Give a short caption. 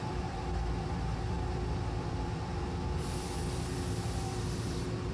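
Inside a Hankyu train car coming to a stop: a steady low running rumble with a faint whine that drops slightly and fades out.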